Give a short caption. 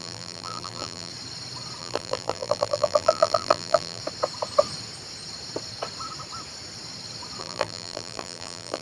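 Red junglefowl rooster clucking in several quick runs of short clucks, with a steady high-pitched insect drone behind.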